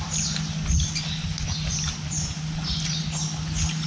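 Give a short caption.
Outdoor ambience.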